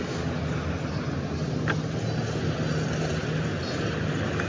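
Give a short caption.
A steady low engine drone, with three faint clicks as concrete tiles are set down on a stack.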